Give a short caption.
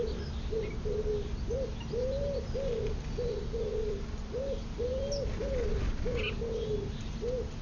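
Small songbirds chirping now and then with short high calls.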